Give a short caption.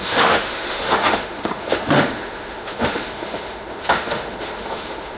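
Irregular crunches and knocks from a person moving over a gravel path with a large black plastic-wrapped bundle.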